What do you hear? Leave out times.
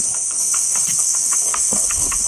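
Steady high-pitched insect chorus, with scattered light clicks and rustles as a long pole pokes into dry foliage overhead.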